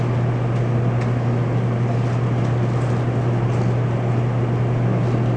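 Steady low hum with an even hiss of room background noise.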